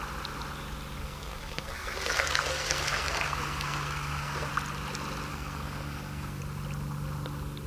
Baltic Sea, Nordstrand Dranske, Rügen - Stereoscopic Aircraft
Propellerplane above the se, along the coast, recorded with SASS and 1 JrF Hydrophone
13 August 2021, 17:00